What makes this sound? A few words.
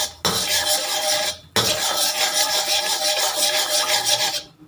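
spatula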